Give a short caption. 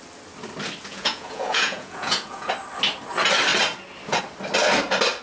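Nylon spatula scraping and stirring minced chicken soboro in a nonstick frying pan.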